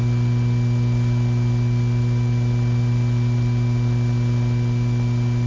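Steady electrical hum on an old film soundtrack: a low tone with several fainter, higher steady tones above it, unchanging throughout.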